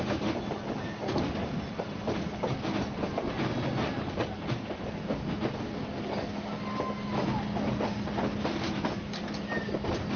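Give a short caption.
Vintage railroad passenger coach rolling along jointed track: a steady rumble of the wheels on the rails with many irregular clicks and clacks, and a steady low drone underneath.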